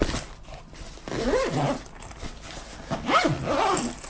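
A soft fabric carry case handled as a folded solar panel goes into it, with brief rustles and knocks right at the start. Two short wordless vocal sounds from a man come about a second in and near the end.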